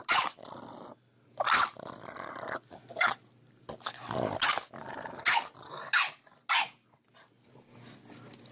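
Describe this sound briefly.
Two dogs at rough play, a Boston terrier and a large mastiff-type dog.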